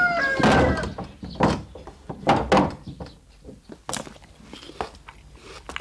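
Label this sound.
knocks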